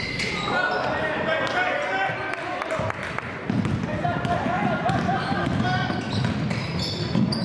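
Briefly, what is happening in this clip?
Voices of spectators and players calling out in an echoing gym, with a basketball bouncing on the hardwood floor and sneakers moving on the court.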